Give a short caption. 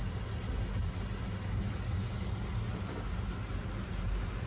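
Ride-on mini train running along its track, heard from inside its cab: a steady low rumble.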